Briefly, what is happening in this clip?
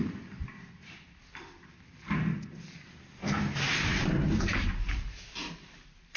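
A lift's hinged landing door being opened and handled.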